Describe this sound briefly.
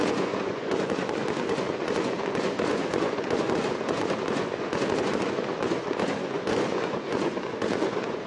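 A fireworks display.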